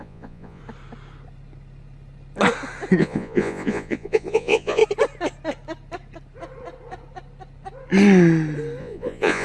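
People laughing in repeated bursts, beginning a couple of seconds in, with a drawn-out exclamation falling in pitch about eight seconds in, over a faint steady hum.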